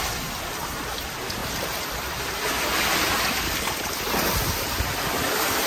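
Sea waves washing on the shore: a steady rushing surf that swells about halfway through.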